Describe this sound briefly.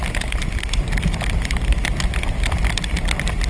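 Azub recumbent trike rolling along a wet, slushy road: a steady hiss of its tyres through the slush over a low rumble, with scattered small clicks.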